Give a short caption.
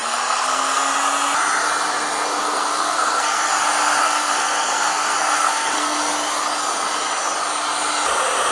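Handheld electric heat gun switched on and running.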